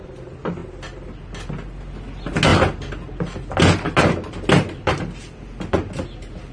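A run of knocks and thumps as a Fiat Cinquecento Sporting seat, with its metal frame and rails, is tipped over and set down on a workbench. The loudest knocks come about two and a half and three and a half seconds in, with smaller ones after.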